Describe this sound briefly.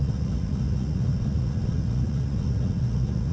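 Steady cockpit noise of an Airbus A320 on approach: a deep, even rumble of airflow and engines with a fainter hiss above it.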